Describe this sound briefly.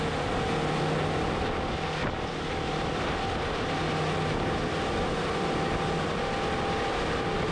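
Twin Suzuki DF200 four-stroke outboard motors being opened up to wide open throttle, pushing the boat onto plane.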